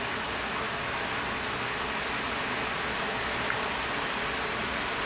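Colored pencil rubbing lightly over sketchbook paper in shading strokes, with one small tick a little past halfway.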